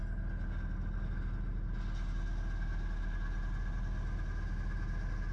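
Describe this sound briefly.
Camper's drivetrain running in gear at about idle with the right rear wheel off, the bare axle hub and brake rotor turning on jack stands.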